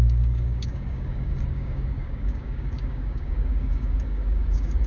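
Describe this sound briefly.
Jeep Wrangler Rubicon's engine running at low speed on a dirt trail, with a steady low rumble from the drivetrain and tyres.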